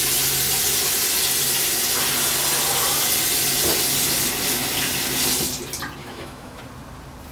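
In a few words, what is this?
water tap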